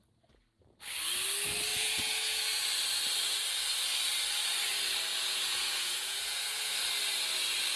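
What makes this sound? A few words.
angle grinder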